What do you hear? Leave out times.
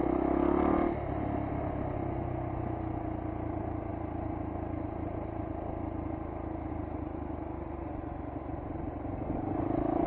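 1998 Honda XR250R's single-cylinder four-stroke engine running as the bike rides along.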